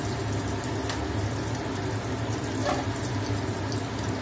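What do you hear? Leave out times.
Water boiling in a covered pot on a gas stove.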